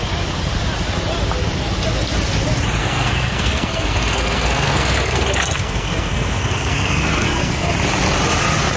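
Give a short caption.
Road traffic: vehicle engines running with a heavy, steady low rumble and faint voices in the background.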